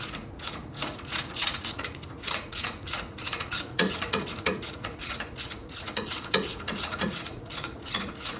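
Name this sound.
ratchet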